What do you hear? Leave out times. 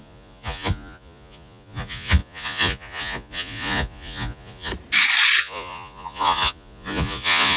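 Close-up paper handling: sticker sheets being shuffled and slid into a paper sleeve. Soft rustling and brushing strokes are broken by light clicks and taps.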